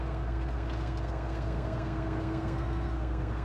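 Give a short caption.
Deutz DX90 tractor's air-cooled six-cylinder diesel running steadily under load, driving a PTO flail mulcher through grass, with scattered light ticks.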